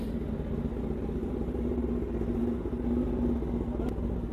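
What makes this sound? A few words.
motorcycle engine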